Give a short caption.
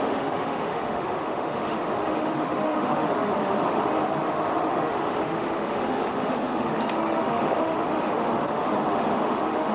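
Car engine pulling hard under acceleration, heard from inside the cabin under heavy wind and road noise; the engine note climbs in pitch a few times.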